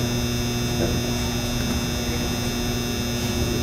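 Steady low electrical mains hum with faint background room noise.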